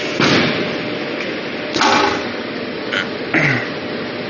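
Busbar automatic assembly line machinery knocking: three sharp metal clunks about a second and a half apart, each with a short ring, then a couple of small clicks near the end, over a steady faint hum.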